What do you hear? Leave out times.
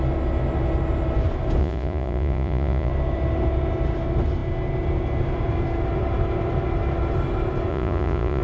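Volvo B7TL double-decker bus on the move, heard from the upper deck: the six-cylinder diesel running steadily under road rumble, with several steady whining tones from the driveline.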